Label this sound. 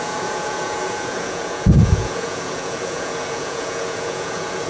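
hair dryer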